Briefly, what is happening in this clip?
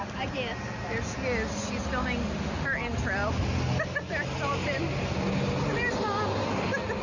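Indistinct voices of people greeting and chatting, including a high child's voice, over the low steady hum of a car engine running.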